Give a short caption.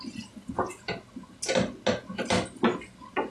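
A wooden spoon stirring food in a metal frying pan, with irregular clicks and knocks as it strikes the pan.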